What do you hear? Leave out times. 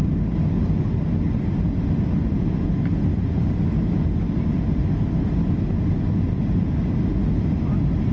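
Cabin noise inside a Boeing 757 airliner on approach: the engines and the rush of air over the fuselage make a steady, deep rumble, with a faint steady whine above it.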